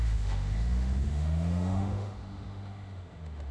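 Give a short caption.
Vehicle engine revving.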